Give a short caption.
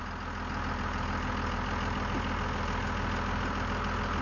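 Vehicle engine running under load as it hauls on the tie wire to raise a wind-turbine tower on its gin pole.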